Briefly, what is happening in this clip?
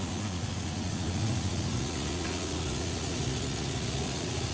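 A motor vehicle going by.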